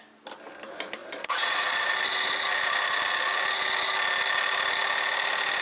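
Milling machine running a small end mill through an aluminium bar. The sound starts suddenly about one and a half seconds in and is loud and steady, with two high steady tones over a dense rushing noise. Before it, only faint clicks of handling.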